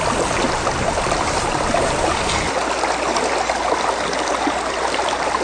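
Shallow river water trickling steadily over stones, with small ticks and splashes scattered through it.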